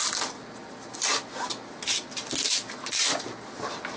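Handling noise from a black nylon soft rifle case as a rifle is worked inside it: fabric rustling with several short, sharp scuffs.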